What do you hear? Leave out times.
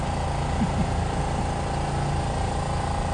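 A steady engine drone, like an engine idling, with a constant hum.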